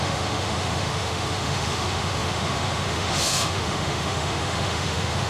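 An engine running steadily at idle, with one short burst of hiss a little past halfway through.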